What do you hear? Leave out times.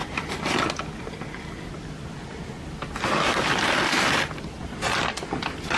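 Crinkling and rustling as shredded cheese is handled and scattered by hand over a noodle casserole in a glass baking dish.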